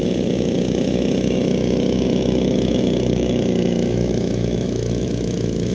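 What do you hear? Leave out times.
Twin 38 cc gasoline engines of a large-scale RC OV-10 Bronco model running steadily at taxi power, rising in pitch briefly several times as the throttle is blipped.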